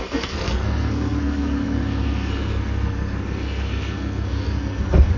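Vehicle engine just fired up and running at idle, a steady low drone. One sharp knock comes a little after five seconds in.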